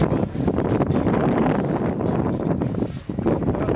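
Wind buffeting an outdoor microphone: a loud, uneven rumble.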